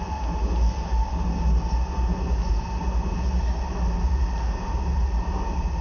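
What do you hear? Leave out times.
Docklands Light Railway B07 Stock train heard from inside the car as it pulls away.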